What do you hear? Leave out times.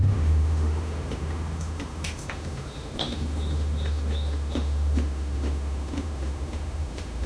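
Sipping and swallowing tea from a glass mug, with a few soft knocks and small clinks of the glass, over a low steady hum.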